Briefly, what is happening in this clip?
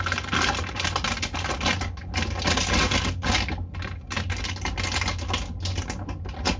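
Plastic bag wrapping crinkling and rustling in irregular bursts as it is handled and pulled off a battery pack.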